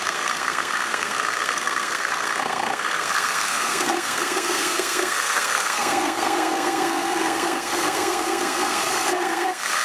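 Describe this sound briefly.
Vevor 7x14 mini metal lathe running, its chuck spinning at about 800–900 rpm while a small turning tool takes a cut on the workpiece, the light machine shaking as it works.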